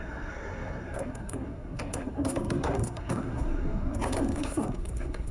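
A run of small metallic clicks and light jingles from about a second in until about five seconds in, as a small metal object is handled.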